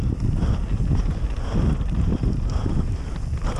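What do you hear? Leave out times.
Downhill mountain bike ridden fast over a rough dirt forest trail: a constant rumble of wind on the microphone and tyres on dirt, with frequent rattling knocks from the bike over bumps and roots and a few brief high squeaks.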